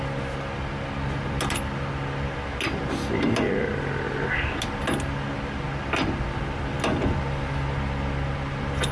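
Scattered metal clicks and clinks from a socket ratchet on a tie rod castle nut. The nut is being turned a little further to line up the cotter pin hole. A steady low hum runs underneath.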